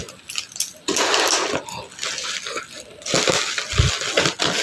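Black plastic and bubble-wrap parcel wrapping crinkling and crackling in irregular clicks as it is handled and cut open with scissors, with a brief lull about three seconds in.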